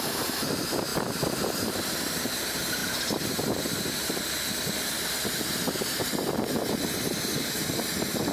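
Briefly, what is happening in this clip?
Tracked down-the-hole drilling rig boring a post hole, its engine and air compressor running steadily under load.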